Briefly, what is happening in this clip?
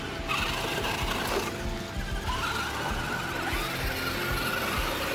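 Electric motors and geared drivetrains of 1/10-scale RC crawler trucks whining as they drive through a muddy puddle, the pitch moving with the throttle, with water splashing under the tyres.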